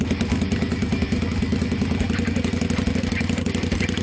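Harley-Davidson V-twin motorcycle engine running as the bike rides off, its exhaust pulsing in quick, even beats.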